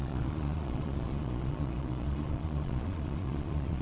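Steady road and engine noise inside a moving car's cabin at highway speed, a constant low rumble.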